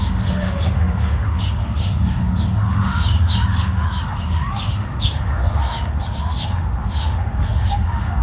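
A flock of sparrows chirping busily, many short chirps overlapping at several a second, with a steady low rumble underneath.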